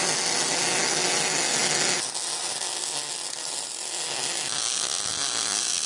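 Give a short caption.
Electric arc welder crackling and buzzing as it welds a stack of steel layers, in three runs.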